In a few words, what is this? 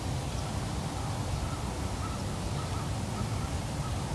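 wind noise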